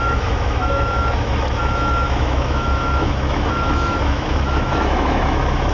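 A reversing alarm beeping about once a second, six times, stopping about four and a half seconds in, over the low rumble of semi truck diesel engines idling.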